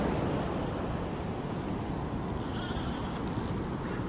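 Surf breaking on a steep beach, a steady wash with wind on the microphone. A brief high hiss comes a little past halfway.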